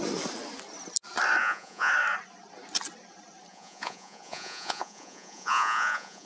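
Hooded crow cawing: four harsh caws in two pairs, the first pair about a second in, the second near the end.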